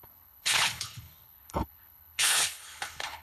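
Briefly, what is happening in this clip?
Pneumatic can crusher in use: a drink can clatters into its steel chute.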